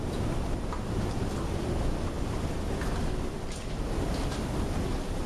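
Steady roar of Tunnel Falls, the waterfall on Eagle Creek's East Fork, heard from inside the rock tunnel cut behind it.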